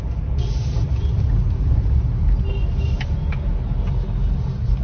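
Steady low rumble of a Suzuki car driving slowly in traffic, heard from inside the cabin. A brief hiss comes about half a second in and a fainter one around three seconds.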